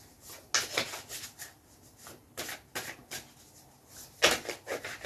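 A deck of tarot cards being shuffled by hand, faint papery flicks and rustles of the cards coming in about three short bursts.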